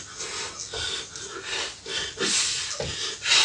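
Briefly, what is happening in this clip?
A woman breathing hard from exertion while exercising.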